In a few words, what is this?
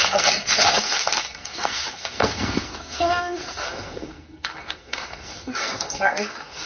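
paper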